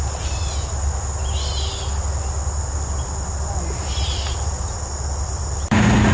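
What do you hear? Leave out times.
Insects chirping in a steady high drone over a low background hum, with a few faint short chirps.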